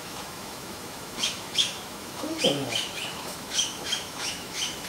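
Birds chirping: a string of short, high chirps starting about one and a half seconds in, some in quick pairs. There is also one brief low falling sound about halfway through.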